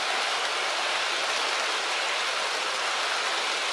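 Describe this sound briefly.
HO scale model diesel streamliners (Santa Fe F units and PAs) running together on a carpeted oval layout, giving a steady rushing hiss of metal wheels on rail and small motors.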